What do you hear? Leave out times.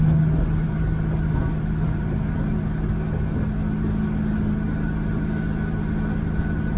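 Semi truck engine droning steadily at road speed, heard from inside the cab, pulling a heavy load.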